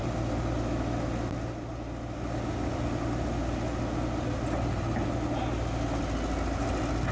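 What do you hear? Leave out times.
Caterpillar 312 tracked excavator's diesel engine running steadily while its bucket works at a concrete wall.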